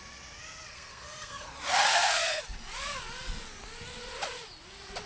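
ImpulseRC Helix five-inch FPV racing quadcopter's brushless motors and props whining, the pitch rising and falling with the throttle as it is flown in to land. About one and a half seconds in there is a loud rushing burst lasting under a second, and the whine fades near the end.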